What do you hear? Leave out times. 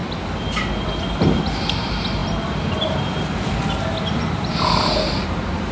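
An Aseel mother hen giving faint, scattered calls, with several short high chirps.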